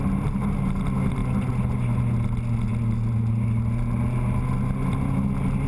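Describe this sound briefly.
Motorcycle engine running under way, heard from on board the bike.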